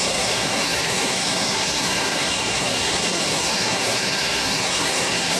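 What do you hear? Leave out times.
Steady machine-shop noise from industrial machinery around a CNC machining centre and robot cell.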